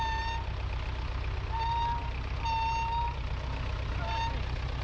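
Massey Ferguson 35's 2.5-litre four-cylinder diesel engine running steadily as the tractor works with its mounted plough. A high, steady-pitched tone sounds several times over it, each for under a second, at uneven gaps.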